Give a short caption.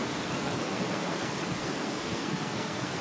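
Ocean surf breaking along a sandy beach, heard as a steady, even rush of noise.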